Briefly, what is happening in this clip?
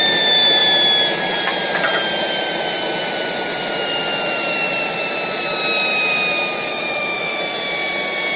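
Small jet turbine engine starting up: its whine climbs in pitch.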